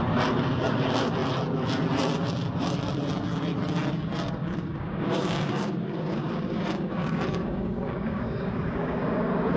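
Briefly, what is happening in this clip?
Jet noise from an F-22 Raptor's twin afterburning turbofans as it flies overhead. The sound is loud and continuous.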